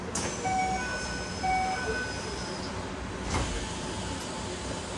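Door chime of a Keikyu 1000-series train: a two-note chime played twice as the doors close, over a hiss and a high falling whine from the door gear. A single thump about three and a half seconds in as the doors shut, over the car's steady hum.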